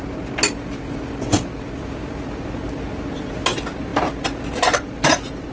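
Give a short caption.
Metal cutlery clinking and clattering as silverware is sorted from a drawer into a utensil holder.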